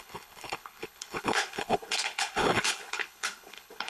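Thin plastic water bottle crackling in the hand while someone drinks from it: an irregular string of sharp crinkles and clicks.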